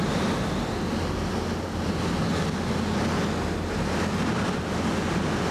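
Steady drone of an aircraft's engines heard from inside the cabin: a low hum under an even rushing noise.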